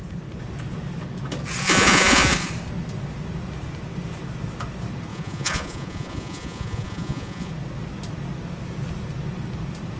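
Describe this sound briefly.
Small electric screwdriver whirring in short bursts.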